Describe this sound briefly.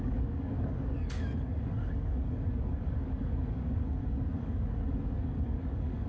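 Steady running noise heard inside the cab of a Bombardier Traxx BR186 electric locomotive hauling a freight train at line speed: a constant low rumble and hum, with a few short sharp clicks or squeaks here and there.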